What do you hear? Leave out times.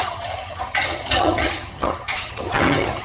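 Irregular light metallic clicks and clanks of hardware being handled at an engine hoist, with a few louder knocks scattered through.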